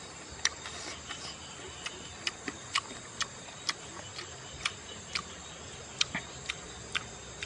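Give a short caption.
A man chewing and biting charred grilled duck.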